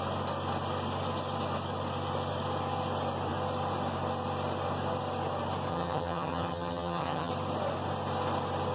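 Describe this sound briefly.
John Deere 4020 tractor's six-cylinder engine running steadily under load, pulling a John Deere 337 small square baler that is picking up and baling hay.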